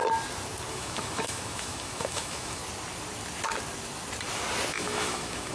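Drop scone batter frying in oil in a small pan on a wood gas stove, a faint steady sizzle. A few sharp clicks and knocks cut across it, the loudest just after the start, others about a second and a half, three and a half and five seconds in.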